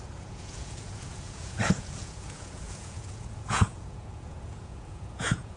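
Bichon–cocker spaniel cross dog giving three short, breathy snorts about two seconds apart.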